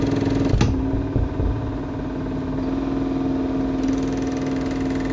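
Film projector running: a rapid, even clatter over a steady hum, with a sharp click about half a second in.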